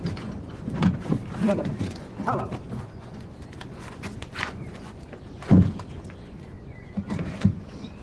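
Wooden planks knocked and scraped as they are handled and laid onto a wooden box, with one sharp wooden knock about five and a half seconds in.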